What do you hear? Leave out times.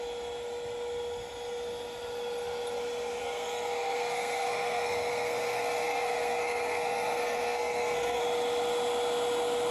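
Eureka bagless upright vacuum cleaner running with its hose sucking water from a bucket.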